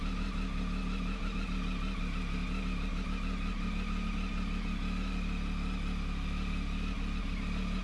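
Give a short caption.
Triumph Tiger 800's three-cylinder engine idling steadily just after being started.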